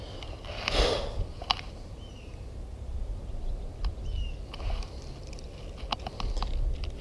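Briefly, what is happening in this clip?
Handling noise from a spinning rod and reel being fished, over a low wind rumble on the microphone.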